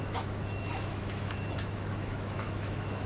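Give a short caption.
Steady low hum of a boat's engine, with scattered light clicks and knocks over it.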